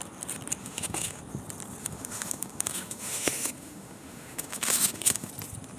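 Crackling, rustling handling noise from a phone held and moved close against clothing. Several louder rushes of noise come in, the loudest about four and a half seconds in.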